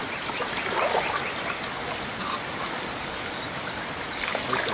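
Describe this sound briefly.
River ambience: water trickling.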